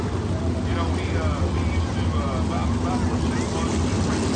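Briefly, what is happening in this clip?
Winged sprint cars' V8 engines running laps on a dirt oval. Several engine notes rise and fall in pitch as the cars accelerate off the turns and pass.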